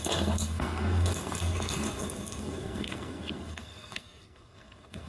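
Small clear plastic puzzle cubes handled and lifted out of their cardboard box: light plastic clicks and taps, with one sharp click about three and a half seconds in.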